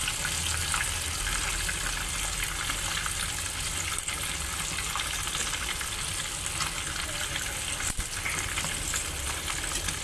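Small tilapia deep-frying in oil in a pan on a gas burner: a steady sizzle with small crackles, and one light knock about seven and a half seconds in.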